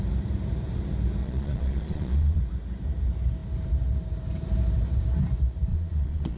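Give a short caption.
Cabin noise of an Embraer 175 jet rolling along the ground after landing: a loud, continuous low rumble, with a few faint knocks and a faint steady whine.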